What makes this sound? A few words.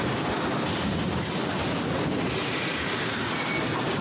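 factory machinery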